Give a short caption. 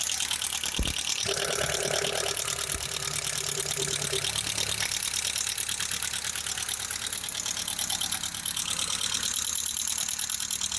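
VW Passat B3 1.8-litre RP four-cylinder petrol engine idling steadily, heard with the bonnet open, with a fast, even ticking over its running note.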